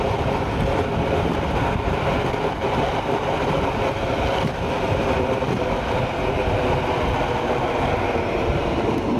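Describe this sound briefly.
Inline skate wheels rolling fast down an asphalt street.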